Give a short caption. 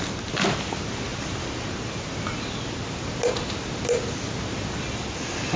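Metal parts of an 1890s lathe headstock being handled as a gear is fitted onto its shaft: a soft knock.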